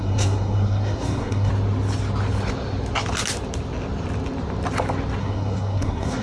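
Pages of a glossy photo magazine being handled and turned by hand: a short crisp paper rustle about three seconds in, with a few lighter paper touches before and after, over a faint steady low hum.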